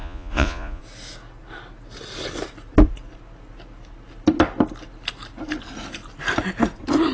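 Chopsticks clicking and tapping against porcelain plates while food is picked up and eaten: a few sharp clicks, the loudest about a third of the way in and a quick cluster of them about four and a half seconds in, with soft rubbing between.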